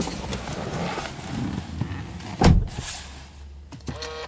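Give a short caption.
Handling and rustling noises inside a car.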